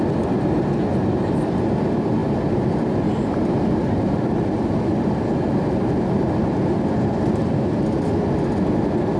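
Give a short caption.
Steady cabin noise of an Airbus A320-232 in flight, heard from a window seat over the wing: the drone of its IAE V2500 turbofans mixed with the rush of air past the fuselage, on descent.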